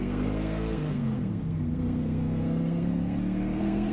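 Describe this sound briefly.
Turbocharged LS6 V8 in a Porsche 914, heard from inside the cabin while accelerating: the engine note rises and falls several times as the revs climb and drop.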